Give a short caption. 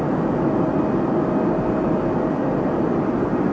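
Aircraft engine noise: a steady drone with a thin, constant whine.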